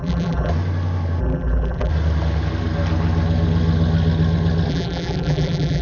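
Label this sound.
car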